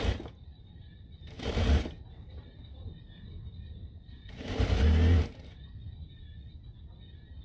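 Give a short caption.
Sewing machine stitching in short runs.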